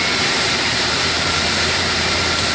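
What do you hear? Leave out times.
Toilet paper and kitchen towel converting line running: a loud, steady machine noise with a low hum underneath.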